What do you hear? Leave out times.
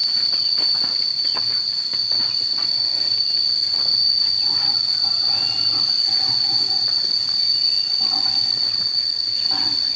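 A steady, high-pitched chorus of insects, with a few short, faint chirps scattered through it.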